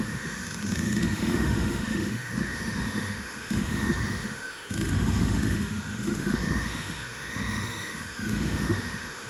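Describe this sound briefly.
Electric hand mixer running steadily, its twin metal beaters churning a thick peanut butter and cream cheese mixture in a glass bowl. The motor's high whine wavers and dips in pitch now and then over a lower churning.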